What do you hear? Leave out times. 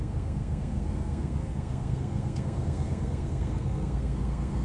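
Heavy truck driving on the road, heard from the cab: a steady low engine and road rumble.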